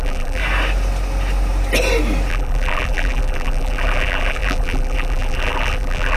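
Semi truck's diesel engine idling, heard as a steady low rumble inside the stopped cab, with short breathy hisses coming and going over it.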